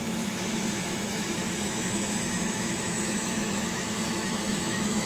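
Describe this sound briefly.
Chinese CO2 laser cutter running a cut in corrugated cardboard: a steady whirring hum from its air-assist pump and fans as the laser head traces the jigsaw lines.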